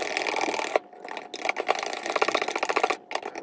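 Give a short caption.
Wire whisk beating a thick hand-molding mix in a stainless steel bowl: a rapid, continuous scraping and rattling of wire against metal.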